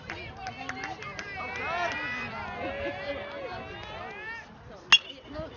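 Spectators' voices chattering in the background, then a single sharp crack about five seconds in as the pitched baseball makes impact.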